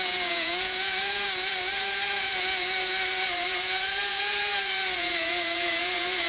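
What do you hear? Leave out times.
Die grinder porting the aluminium cylinder head of a Harley-Davidson Twin Cam 110, running with a steady high whine.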